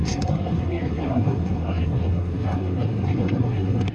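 Moving vehicle's engine and road noise: a loud, steady low rumble, with faint voices in the background.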